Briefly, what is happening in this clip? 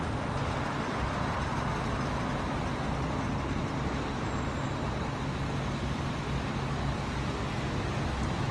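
Heavy vehicle engines and road traffic running steadily.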